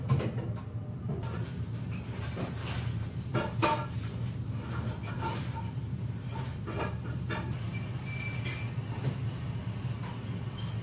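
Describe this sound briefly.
Steady low rumble of room noise, with a few sharp clinks of tableware scattered through it, like a ceramic spoon knocking a soup bowl.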